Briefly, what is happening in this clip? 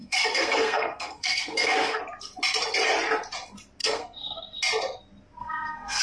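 Steel slotted spoon stirring rice and vegetables in water in an aluminium pressure cooker, clattering against the pot in repeated strokes.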